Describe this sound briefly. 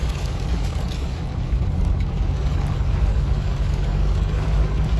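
Toyota Hilux driving on a wet dirt road, heard from inside the cab.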